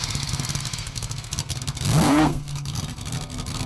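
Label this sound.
car engine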